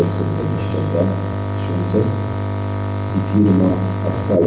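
Steady electrical mains hum in the sound system, with a few brief low voice-like sounds and a sharp click near the start.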